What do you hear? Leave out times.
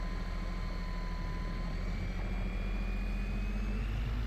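Align T-Rex 700E electric RC helicopter spooling up, heard from a camera mounted on its side.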